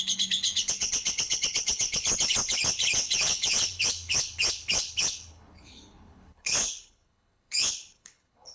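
Lovebird giving its long chattering trill (ngekek), about ten high notes a second, slowing and breaking off about five seconds in, then a few sharp single calls.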